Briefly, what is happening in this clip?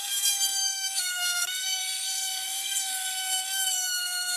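Handheld trim router running at full speed as it cuts a wooden ring, a high whine whose pitch dips and recovers with the load.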